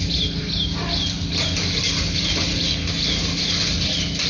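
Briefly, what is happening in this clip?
A bird peeping over and over.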